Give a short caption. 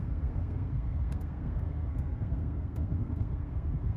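Inside the cabin of a 2008 Chevrolet Corvette cruising at about 60 mph: the V8 drones steadily at low revs, mixed with tyre and road noise.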